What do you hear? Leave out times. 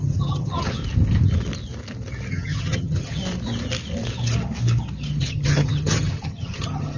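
Chickens clucking.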